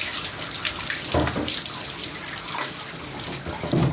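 Water running and splashing in a dog-bathing tub, dripping off a wet dog, with a couple of dull knocks about one and a half seconds in and near the end.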